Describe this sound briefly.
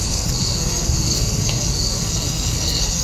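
Insects chirping in a steady chorus.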